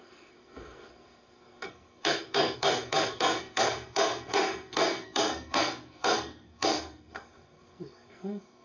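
A run of about fourteen sharp metal taps, about three a second and slowing slightly at the end, driving a thin steel blade down into a glued slot in a wooden handle so it seats on the bottom.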